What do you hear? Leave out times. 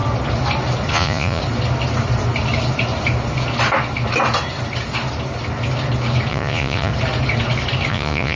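Tap water running into a kitchen sink as dishes are washed, with a few sharp knocks of dishware.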